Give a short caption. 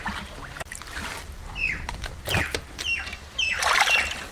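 Water sloshing and splashing in a steel basin as hands wash chunks of tuna and lift them out, with several sharp splashes. Several short, falling bird chirps come in between.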